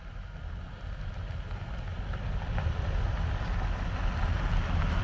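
Toyota pickup truck approaching on a gravel road. The engine and the tyres on gravel grow steadily louder as it nears, with a few small ticks of stones under the tyres.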